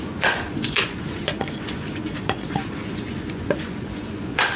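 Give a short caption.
Small axe chopping and hewing a stick of wood laid on a wooden block.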